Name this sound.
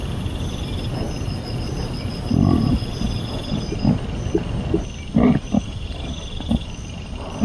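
wild boar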